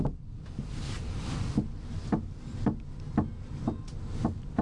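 Intercity train wheels clacking over rail joints and points, sharp knocks about two a second over the low rumble of the moving coach, coming quicker near the end.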